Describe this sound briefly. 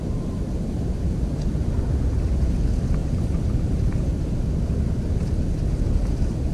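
Steady low rumble of wind buffeting the microphone, with a few faint clicks scattered through it.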